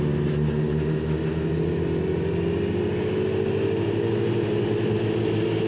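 Motorcycle engine running at a steady pitch while riding at an even speed.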